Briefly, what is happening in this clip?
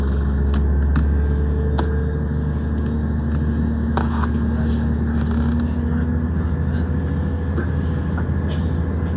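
Diesel multiple-unit train pulling away and gathering speed, heard from inside the carriage.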